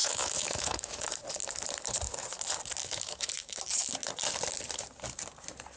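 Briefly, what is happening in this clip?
Foil Pokémon booster pack wrapper crinkling as it is handled and torn open.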